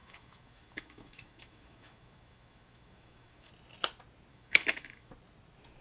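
Scissors snipping and trimming the seam allowance of a sewn vinyl dart to reduce bulk: a few faint clicks, then several sharp snips about four to five seconds in.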